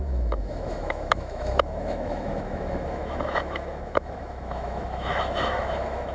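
Lada Niva 1600's four-cylinder engine running steadily as the car pushes slowly through deep snow, with a few sharp clicks along the way.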